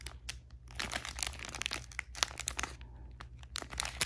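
Clear plastic packaging of a bag of diamond painting drills crinkling as it is handled and turned over in the hands, in irregular clusters of crackles.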